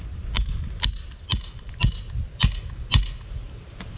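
Hammer blows, six sharp knocks at about two a second, each with a short metallic ring, knocking old roll roofing loose.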